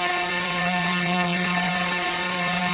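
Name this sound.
electrical hum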